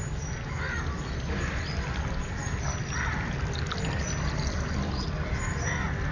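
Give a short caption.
Water poured from a plastic jug trickling onto lumps of dry red soil in a plastic box, soaking it to make mud for clay. Birds call in the background throughout.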